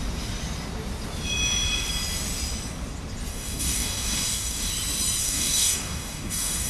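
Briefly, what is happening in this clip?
Freight cars of a long CSX mixed freight train rolling past: covered hoppers, boxcars and tank cars. Their wheels make a steady heavy rumble on the rails, with high-pitched wheel squeals that come and go many times.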